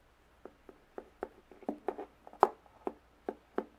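Light, irregular taps and clicks of a small plastic pony figure being handled and set down on a tabletop, about fifteen in all, the loudest about two and a half seconds in.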